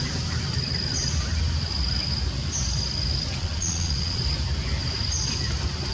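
A high-pitched animal call repeating about every second and a half, each a short held note that opens with a brief higher note, over a steady low rumble.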